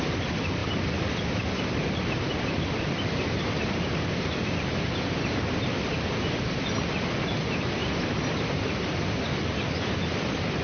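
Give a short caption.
Waterfall and river rapids rushing in a steady, loud wash of water noise.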